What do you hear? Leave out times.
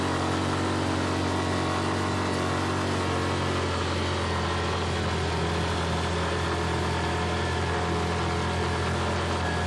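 Yamaha Rhino 450 UTV's single-cylinder four-stroke engine running steadily while driving, heard from inside the open cab with road and wind noise.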